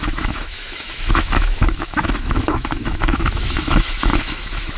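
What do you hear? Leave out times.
Water rushing and spraying around a board towed fast across floodwater, with wind buffeting the microphone in irregular gusts.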